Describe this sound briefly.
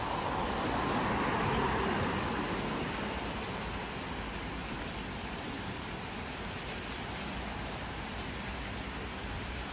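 Water pouring and splashing down the ledges of a stepped cascade fountain.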